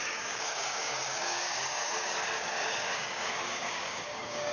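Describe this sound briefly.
Radio-controlled scale Bell UH-1 Huey model helicopter running with a steady high whine as it lifts off and flies low over the field.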